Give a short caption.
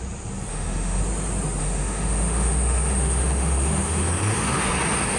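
2006 Hummer H3's 3.5-litre inline-five engine running, heard from the driver's seat.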